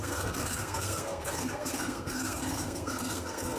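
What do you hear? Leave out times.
Corvette V8 engine idling steadily, with a fast, irregular light ticking on top.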